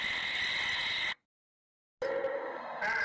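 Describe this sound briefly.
Snake hissing.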